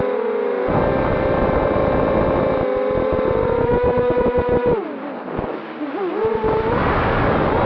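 Brushless motors and propellers of an Eachine Racer 250 FPV racing quadcopter whining, heard through its onboard RunCam 2 with wind and vibration rattling on the microphone. The pitch holds steady, drops as the throttle is cut about four and a half seconds in, then climbs back up about six and a half seconds in as the throttle is raised again.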